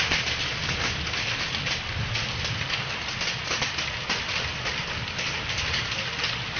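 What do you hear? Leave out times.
Hailstorm with heavy rain: hailstones and rain striking hard surfaces in a steady, dense clatter of many small sharp impacts.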